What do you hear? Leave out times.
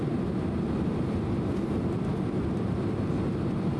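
Steady low cabin rumble inside a Boeing 767-300 as it taxis after landing.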